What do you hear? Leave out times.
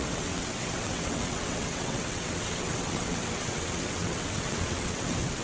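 Waterfall pouring into a plunge pool: a loud, steady rush of falling water.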